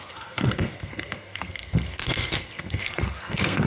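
Scattered taps and knocks of fingers picking at and peeling stickers off a wardrobe door, with a small cluster about halfway through.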